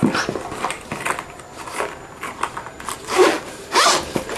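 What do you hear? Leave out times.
Zipper of a molded pencil case being pulled open and shut in several short runs, with handling rustles and light taps on the case between them.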